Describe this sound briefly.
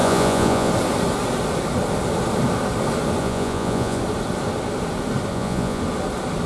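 Hurricane wind and heavy rain buffeting a vehicle, heard from inside it.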